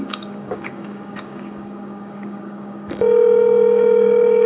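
Telephone ringback tone heard from the earpiece of a smartphone held to the ear: one steady tone lasting about two seconds, starting about three seconds in, the sign that the called line is ringing and not yet answered. Before it, faint room hum and a few small clicks.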